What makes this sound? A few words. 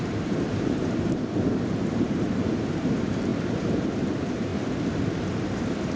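thunderstorm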